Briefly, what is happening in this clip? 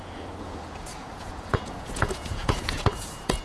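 Basketball bouncing hard on a sport court, each dribble a sharp knock.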